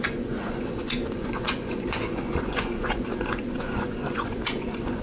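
A person chewing food with the mouth close to the microphone, a run of short sharp mouth clicks at an uneven pace, a few every second.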